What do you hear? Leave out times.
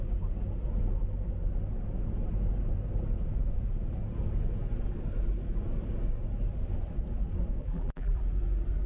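Wind buffeting the microphone and road noise from a moving car: a loud, steady low rumble.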